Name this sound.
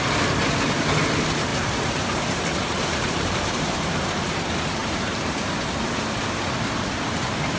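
rain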